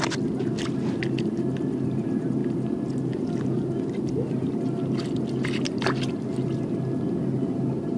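Wet mud squelching and crackling as hands push and work a bamboo tube into soft mud, with a few sharp wet clicks about half a second in and a louder cluster about five and a half seconds in.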